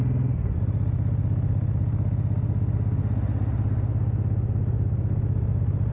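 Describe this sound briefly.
Suzuki Boulevard M109R's V-twin engine running as the motorcycle is ridden.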